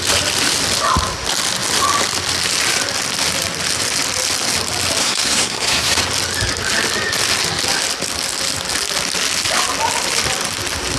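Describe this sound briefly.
Clear plastic bags crinkling and rustling as they are handled and pulled open.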